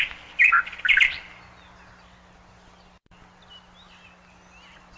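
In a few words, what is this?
bird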